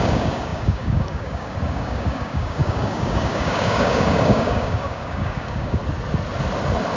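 Sea surf washing ashore: a wave slowly swells to a peak around the middle and then eases back.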